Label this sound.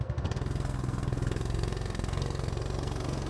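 mini bike engine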